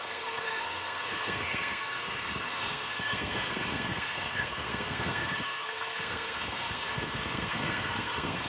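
Circular saw running at full speed and cutting through a plywood sheet in one long, steady cut, its motor whine holding level.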